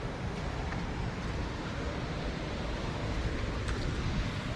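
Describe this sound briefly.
Shallow river water running over rocks and gravel, a steady rushing.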